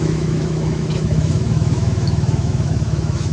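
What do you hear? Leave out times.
Steady low rumble like a motor running.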